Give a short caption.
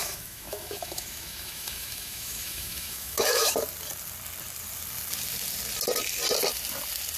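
Metal spoon clinking and scraping against a steel pan as simmering chicken feet and cabbage are scooped out onto a plate. There are scattered sharp clicks.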